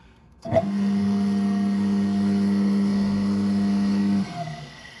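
Single-phase capacitor-run induction motor switched on at 220 V, humming strongly with a steady electrical buzz. It is cut off about three and a half seconds later, and its tone falls away as it runs down.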